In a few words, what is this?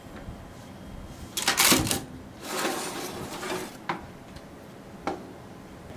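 bread knife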